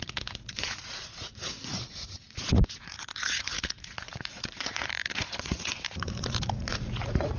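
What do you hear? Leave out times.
Crunching and chewing of a Dubai-style knafeh chocolate bar with a crisp shredded-pastry filling: irregular crackles and clicks.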